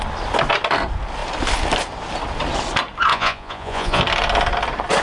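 Irregular knocks, clicks and clatters, with a longer rough noise about three and a half seconds in.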